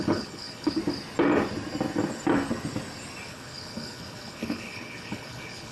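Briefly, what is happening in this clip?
Leatherman Juice multitool's corkscrew being twisted into a wine bottle's cork, giving irregular small metal clicks and knocks as the tool is turned and shifted against the glass neck.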